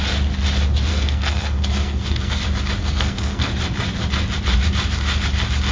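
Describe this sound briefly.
Straight razor with a replaceable Feather blade scraping through lathered stubble, a continuous run of fine crackling, scratchy strokes.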